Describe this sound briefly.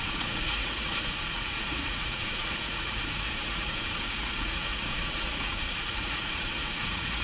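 Steady faint hiss of recording noise.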